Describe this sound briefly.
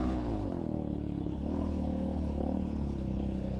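Yamaha Raptor 700 quad's single-cylinder engine under way.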